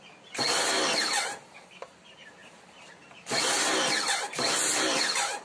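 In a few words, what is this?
pressure washer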